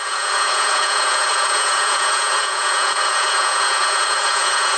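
Table saw running steadily while a wooden board is ripped into narrow strips along the fence.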